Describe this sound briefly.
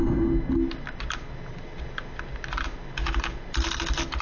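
Typing on a Kodessa KDA61 60% mechanical keyboard with Kailh brown (Kailh YH) switches, a fast clacking of keystrokes in bursts with short pauses; a lightweight, plasticky and very hollow board.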